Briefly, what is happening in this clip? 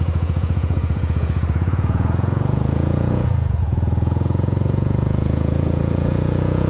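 Motorcycle engine of a passenger tricycle running steadily under way.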